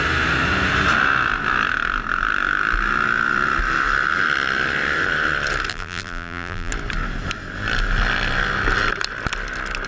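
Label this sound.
dirt bike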